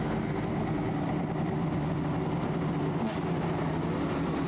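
Close road traffic: the diesel engines of trucks and a bus running steadily as they approach, with tyre and road noise.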